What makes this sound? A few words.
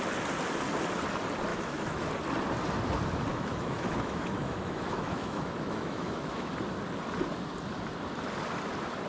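ocean waves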